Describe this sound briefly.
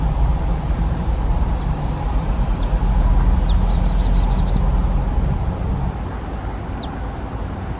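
Small songbirds calling with short, high, quick chirps, scattered singly and in little runs, over a steady low hum.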